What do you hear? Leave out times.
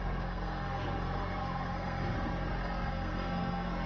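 Commercial ice cream machine running with a steady mechanical hum as soft mango ice cream is pushed out through its nozzle into a tub.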